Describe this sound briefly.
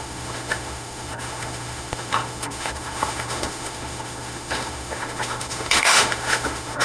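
Cardboard boxes being handled: an inner speaker box slid out of its carton and its flaps pulled open, giving a few short scrapes and rustles.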